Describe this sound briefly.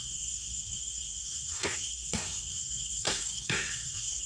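Traditional horsebows being shot at 20 m, about nine shots.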